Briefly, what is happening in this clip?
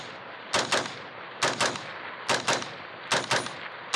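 AR-style semi-automatic rifle fired in doubles: eight pairs of shots.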